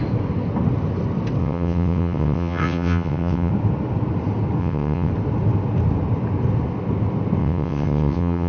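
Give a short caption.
Steady road and tyre noise with the engine's low drone inside the cabin of a 2013 Chevy Cruze cruising at about 61 mph, free of squeaks, rattles or clunks. A few faint ticks come through now and then.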